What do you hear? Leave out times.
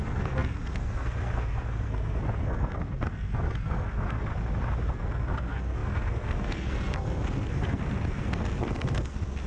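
Heavy, steady wind rush on the microphone of a camera mounted on a moving motorcycle, with the bike's engine and road rumble underneath.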